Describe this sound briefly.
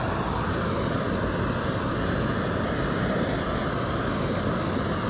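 Hose-fed gas torch burning with a steady, loud roar, its tone wavering slowly as the flame is swept over window tint film to heat-shrink it to the windshield's curve.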